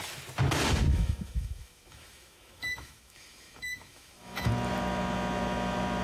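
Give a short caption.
Microwave oven running a short drying cycle on a green wood bowl blank.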